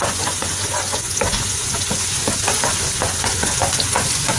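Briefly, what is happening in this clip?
Chopped shallots and scallion sizzling in hot oil in a nonstick frying pan, stirred with a plastic spatula that clicks and scrapes against the pan.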